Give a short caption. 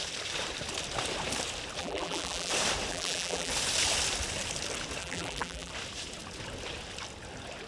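African elephants wading and soaking in a shallow waterhole, water splashing and sloshing around them.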